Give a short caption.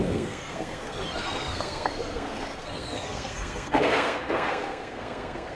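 Killer whales: thin whistles sliding up and down underwater.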